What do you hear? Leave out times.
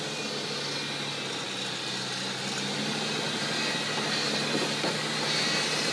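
Toyota Land Cruiser FZJ80's 4.5-litre straight-six engine working under load at crawling speed as the truck climbs over rock ledges. The engine note rises and grows louder through the clip.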